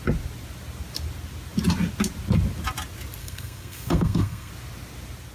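Scattered handling clicks and light knocks in three groups (about a third of a second in, around two seconds, and around four seconds), over a faint low hum.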